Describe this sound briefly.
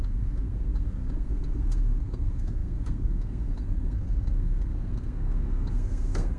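Car being driven: a steady low rumble of engine and tyres on the road.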